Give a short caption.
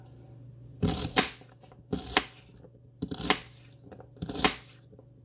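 Small paring knife chopping a white onion directly on a countertop.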